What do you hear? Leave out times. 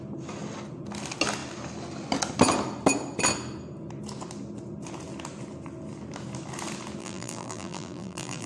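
Kitchen handling sounds.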